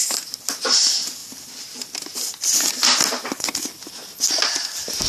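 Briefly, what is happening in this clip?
Handling noise from a phone being moved about while recording: crinkly rustles and scattered clicks of fingers and fabric rubbing on the microphone.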